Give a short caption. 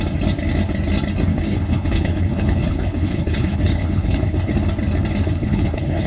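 Dual exhaust of a 1933 Chevrolet running steadily at a constant engine speed, heard close at the tailpipes.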